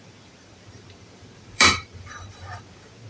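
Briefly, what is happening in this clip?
Hard plastic parts of a battery-powered toy locomotive being handled and pried apart.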